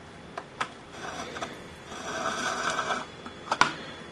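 The metal fuel tray of a Wilesco D14 toy steam engine being pushed by its rod into the firebox: a few light clicks, about a second of metal scraping as it slides, then a sharp metallic clack near the end.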